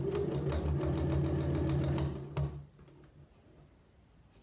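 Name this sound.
sewing machine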